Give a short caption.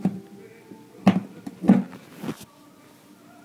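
A cat's paws batting and thumping at the inside of a cardboard box.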